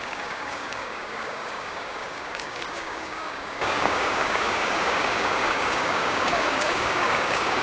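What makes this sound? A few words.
river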